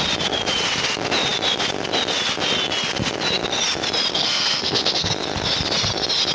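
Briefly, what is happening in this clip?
Fireworks going off close by, a ground fountain and low bursting shells: continuous crackling and popping.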